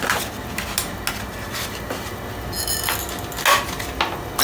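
Handheld single-hole paper punch being worked on folded paper: a few short clicks and light paper handling, the sharpest click about three and a half seconds in.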